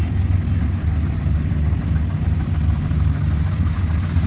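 Rice combine harvester's engine running steadily under load as it cuts and threshes, a deep, even drone.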